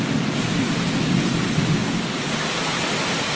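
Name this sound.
thunderstorm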